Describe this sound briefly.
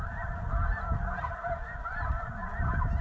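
A dense chorus of snow geese, many birds honking and yelping at once in overlapping calls, over a low rumble.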